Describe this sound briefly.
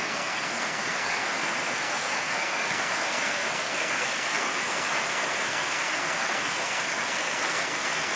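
Water from a small rocky waterfall cascading down over boulders into a stream pool, a steady rushing.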